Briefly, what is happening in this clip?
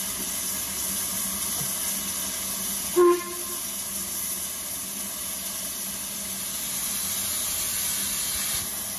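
LMS Jubilee class steam locomotive No. 45596 'Bahamas' hissing steadily, with steam escaping from its cylinder drain cocks.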